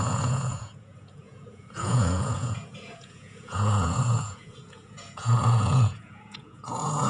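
A person snoring loudly in a steady rhythm: five long snores, each under a second, about one every second and a half to two seconds.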